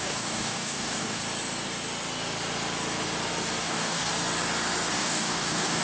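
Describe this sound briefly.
Homemade band sawmill's gasoline engine running steadily under load as its band blade saws through a walnut log.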